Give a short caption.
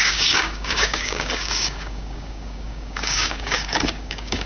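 Pages of an album photobook being turned and handled by hand: crisp paper rustling and swishes in three spells with short pauses between.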